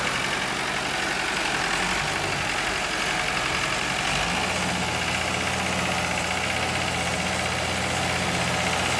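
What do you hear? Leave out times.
2003 Massey Ferguson 4345 tractor's Perkins four-cylinder diesel engine running steadily as the tractor is driven.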